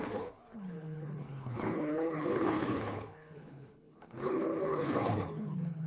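A white male lion roaring: three loud roars about two seconds apart, then lower calls that fall in pitch near the end.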